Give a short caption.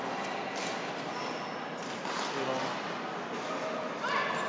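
Indistinct voices talking in a large, echoing gym, with the sharp hits of a badminton game.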